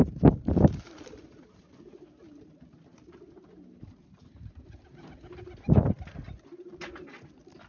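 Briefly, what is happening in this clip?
Tippler pigeons cooing softly.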